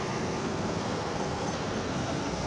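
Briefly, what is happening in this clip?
Steady, loud rushing noise of a magnesium wire treatment station at work, magnesium wire reacting violently in a ladle of molten iron to make ductile iron, with the station's fume extraction.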